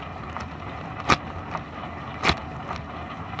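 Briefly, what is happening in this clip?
Dishwasher running its wash cycle, heard from inside the tub.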